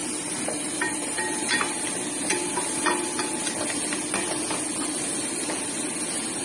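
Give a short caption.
Wooden spatula stirring dry shrimp, garlic and tomato in a white coated pot, knocking and scraping against the pot in irregular taps over a steady hiss.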